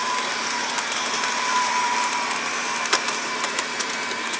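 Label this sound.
model train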